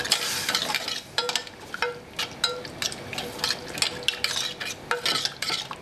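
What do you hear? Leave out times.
Water sizzling in hot oil and fried onion masala in a stainless steel pan.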